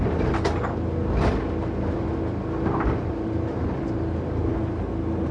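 Twin Volvo Penta IPS500 diesel engines running steadily at high speed, with about three short thuds from the hull crossing wash.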